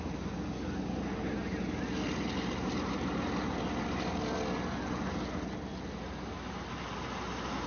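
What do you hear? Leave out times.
Twin Allison V-1710 V12 engines of P-38 Lightnings taxiing close by at low power.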